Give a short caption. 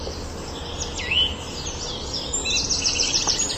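Small songbirds chirping and singing over a steady background hiss.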